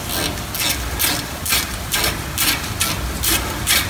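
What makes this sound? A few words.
ratchet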